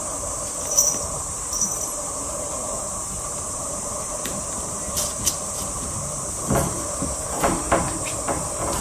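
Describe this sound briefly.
Young kittens clambering on and pawing at a wire-mesh pen.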